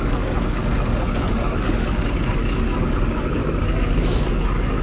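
Steady low rumble of motor traffic with engines running, and a short hiss about four seconds in.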